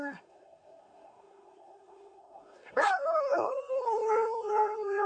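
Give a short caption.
A dog howling.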